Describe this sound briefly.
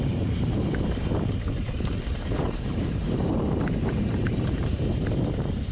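Wind buffeting the camera microphone in a steady low rumble as a mountain bike rolls fast down a gravel trail, its tyres crunching and the bike clicking and rattling over stones and bumps.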